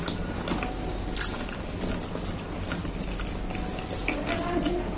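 Close-miked eating sounds: chewing and soft wet mouth noises, with faint crackles as a puffed, fried bhatura is torn by hand and one sharp click about one and a half seconds in.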